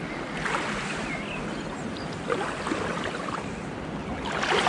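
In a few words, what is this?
waves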